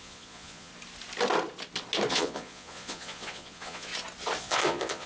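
Several short knocks and handling sounds, the loudest about one and a half seconds in and another near the end, over a faint steady low hum.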